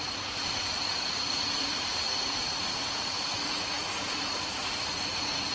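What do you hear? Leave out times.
EXI-450 electric 450-size RC helicopter running.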